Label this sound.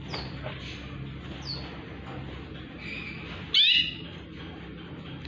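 canary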